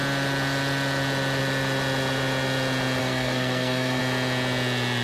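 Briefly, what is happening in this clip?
Hilti two-stroke gas cut-off saw running at high revs while its abrasive disc cuts through a steel railroad rail.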